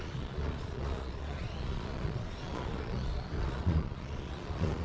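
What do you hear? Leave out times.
Several 1/12-scale electric RC short-course trucks racing on a carpet track, their motors whining up and down with the throttle.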